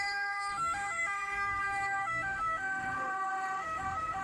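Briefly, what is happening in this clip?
Italian ambulance's two-tone siren sounding as the ambulance drives past, its pitch switching back and forth between two notes.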